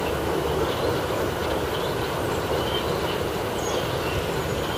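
Outdoor woodland ambience: a steady low background hum with faint, distant bird chirps scattered through it.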